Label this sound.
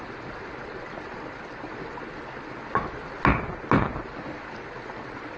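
tool strikes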